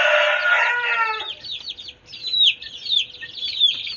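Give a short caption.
Young chickens giving short cheeps and clucks over a low hum.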